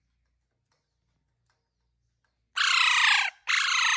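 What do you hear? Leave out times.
Young Alexandrine parakeet calling.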